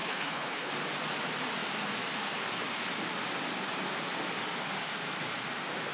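Hornby OO-gauge LMS Class 5 model locomotive hauling a long rake of coaches: a steady, even rolling noise of the many wheels running on the track.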